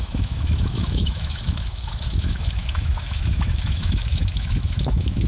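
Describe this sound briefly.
Small garden fountain trickling and splashing, with a heavy low rumble that comes and goes over it.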